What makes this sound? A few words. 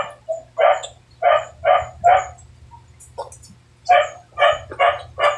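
dog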